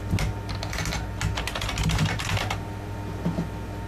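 Typing on a computer keyboard: a quick run of keystrokes lasting about two seconds, then a few more near the end, over a steady low hum.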